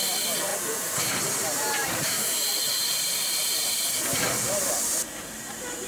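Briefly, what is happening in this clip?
Carriages of a steam-hauled train rolling past on the rails with a steady rumble.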